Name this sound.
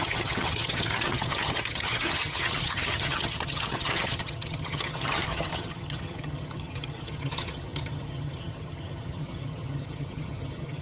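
plastic packet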